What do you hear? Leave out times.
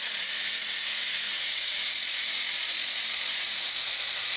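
Hand tools working loose brickwork and mortar.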